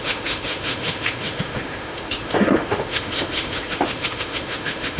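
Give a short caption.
A toothed grooming tool dragged through a West Highland White Terrier's wiry coat in quick, regular strokes while the coat is being hand-stripped.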